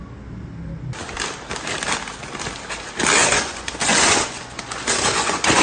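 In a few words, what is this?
paper bag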